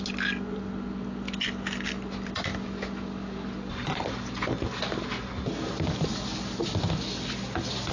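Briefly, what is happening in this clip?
Plastic food containers and eggs being handled on a stainless-steel counter: scattered sharp clicks and knocks.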